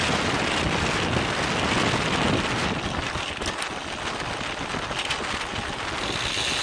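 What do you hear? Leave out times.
Wind buffeting a bike-mounted camera's microphone, with tyre and road noise from a racing bicycle. There are stretches of rapid freewheel hub buzzing while the rider coasts.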